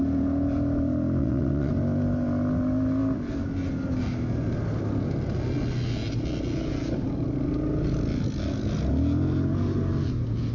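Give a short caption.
ATV engine running under changing throttle while riding a dirt trail, its pitch rising and falling again and again, with scattered knocks and rattles over rough ground.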